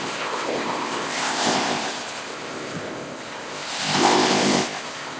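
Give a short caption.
Ocean surf: small waves breaking and washing up the beach.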